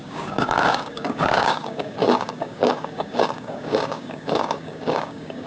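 A person biting into a hard lump of dry grey clay, with two loud crunches in the first two seconds. Then closed-mouth chewing follows, with crisp crunches about twice a second as the clay breaks up.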